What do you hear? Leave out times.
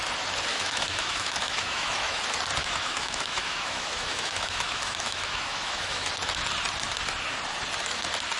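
HO-scale model train (Twilight Express coaches) rolling on KATO Unitrack viaduct track: a dense, steady rattling clatter of small metal wheels over the rail.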